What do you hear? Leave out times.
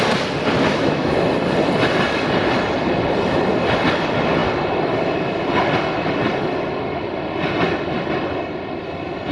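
Passenger coaches rolling past at speed, their wheels clicking over the rail joints.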